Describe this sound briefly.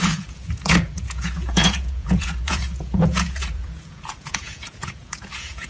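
Metallic green slime being squished, folded and kneaded by hand into white clay, giving rapid, irregular clicks and pops.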